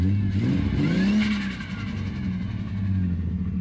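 Ford BA XR6 Turbo's turbocharged inline-six running, blipped up in revs about a second in and falling back to a steady idle. The owner says the engine is hurt, with cylinder four down to about 60 compression where it should be around 200.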